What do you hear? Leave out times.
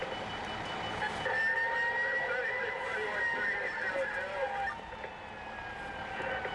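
Fireground commotion: voices over fire apparatus.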